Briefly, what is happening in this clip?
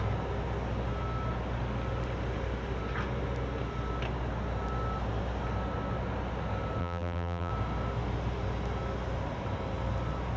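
Cat 304D mini excavator's diesel engine running steadily under load while backfilling, with scattered knocks and scrapes of the bucket working dirt.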